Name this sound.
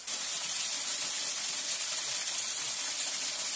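waterfall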